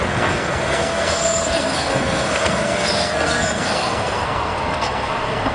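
Large Komatsu crawler bulldozer working over rock: diesel engine running under a steady clatter of steel tracks, with brief high squeals from the undercarriage.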